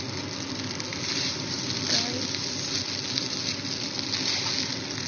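Fried rice sizzling in a hot pot while it is stirred with a spatula: a steady hiss, a little louder about two seconds in.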